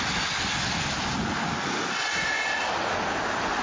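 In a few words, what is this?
bicycle peloton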